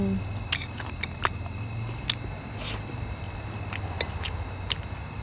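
Fork and skewer clicking against a plate during eating, a handful of scattered sharp clicks, over a steady high insect drone. Near the start a brief falling 'mm' from the diner is the loudest sound.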